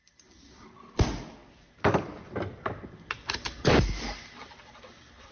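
Metal clicks and clatter of Merlin aluminium quick-connect air couplers being handled and snapped on and off, with one short loud burst about three and a half seconds in. Between the clicks there is no steady hiss: the couplers hold air without leaking.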